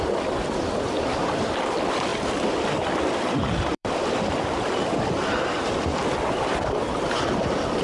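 Steady rush of river current running over a rocky bed, with a momentary break in the sound about three and a half seconds in.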